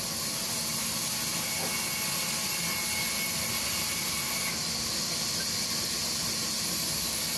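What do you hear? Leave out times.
Sawmill band saw running steadily and ripping timber beams: a loud, continuous high hiss over a steady low motor hum.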